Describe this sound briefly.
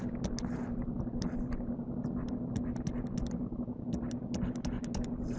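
Stylus tapping and scratching on a tablet screen while handwriting: irregular light clicks and short scrapes, over a steady low hum.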